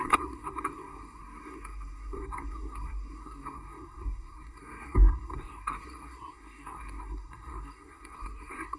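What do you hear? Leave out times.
Wind buffeting a GoPro mounted on top of a powered parachute's mast, heard as an uneven, muffled rumble, with occasional sharp knocks.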